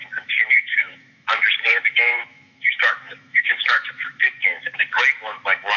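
Speech heard over a telephone line: a person talking in the thin, narrow-band sound of a phone call, over a faint steady hum.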